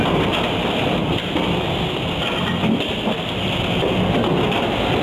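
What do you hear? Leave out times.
Factory production-line machinery running, a loud continuous clatter with frequent irregular knocks and bangs of metal parts.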